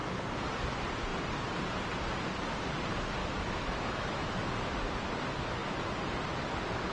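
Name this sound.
rushing noise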